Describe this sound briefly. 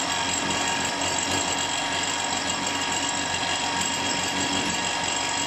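Bench drill running steadily with a constant machine whine while its bit drills a small hole into the metal cylinder block of a model steam traction engine.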